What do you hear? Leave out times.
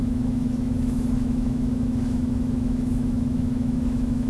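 A steady low electrical hum on the recording, one unchanging tone over a faint background hiss, with a few faint clicks.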